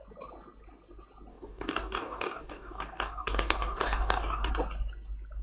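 Small plastic and glass parts of a cheap tablet being pried apart by hand: a dense, irregular run of small clicks and crackles, starting about one and a half seconds in.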